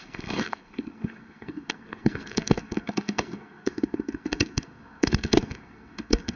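Computer keyboard typing: quick irregular runs of keystroke clicks with short pauses between them, and a few louder strokes standing out among them.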